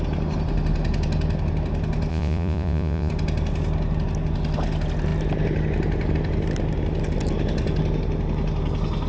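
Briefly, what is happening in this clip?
Small stern-mounted engine of a wooden river boat running steadily at low speed.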